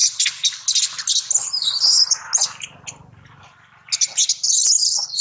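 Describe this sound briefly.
Newborn long-tailed macaque screaming: shrill, wavering squeals that come in three long bouts, each broken into rapid cries, the distress cries of an infant monkey.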